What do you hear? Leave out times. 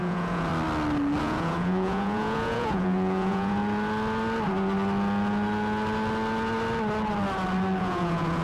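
Onboard 600 cc superstock racing motorcycle engine running on the starting grid with a few quick blips of the throttle.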